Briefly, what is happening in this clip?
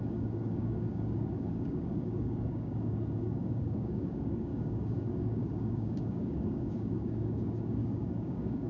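Steady cabin noise of an Airbus A330 in flight, heard from a window seat by the wing: its Rolls-Royce Trent 700 turbofan engines and the airflow make an even, unchanging noise with a low steady hum.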